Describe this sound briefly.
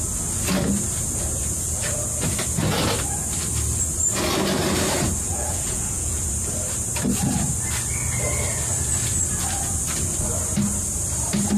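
Household clatter.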